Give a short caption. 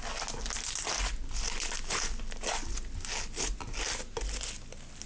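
Hands squishing, folding and stretching a glittery slime mixed with eyeshadow: a run of sticky crackles and pops.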